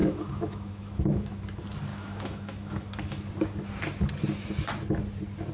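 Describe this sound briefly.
Hands pressing, rolling and patting a lump of Play-Doh on a tabletop.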